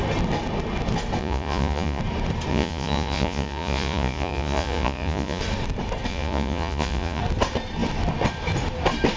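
Passenger train running along the track, heard from an open coach doorway: a steady heavy rumble with the wheels clacking over rail joints, the clacks most distinct near the end.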